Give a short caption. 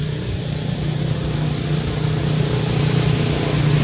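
A steady low engine hum that gets louder.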